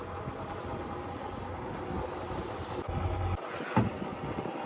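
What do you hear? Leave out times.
Small hire motorboat under way on a lake.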